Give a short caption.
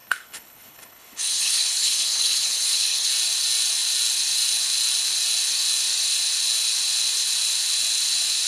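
LEGO Mindstorms NXT servo motors whining steadily as they drive the robot arm's gear train.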